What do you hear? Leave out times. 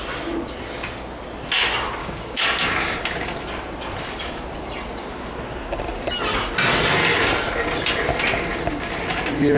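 Chain-driven lat pulldown machine in use: metal clinks and clanks from the drive chain and weight stack as the bar is worked.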